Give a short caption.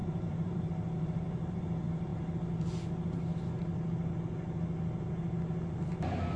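Heavy diesel machinery running steadily with a constant low drone, as a reach stacker handles shipping containers beside a truck trailer.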